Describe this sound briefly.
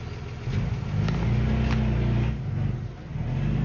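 Heavy diesel engine of earthmoving machinery running under changing load.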